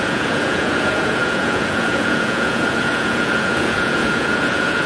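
Large drilling machine running steadily while it drills into a gearbox housing casting, with a steady high whine over a constant machine hum.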